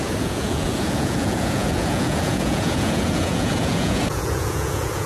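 Waterfall splashing down over rocks: a steady rush of water. About four seconds in it changes abruptly to a thinner, softer rush.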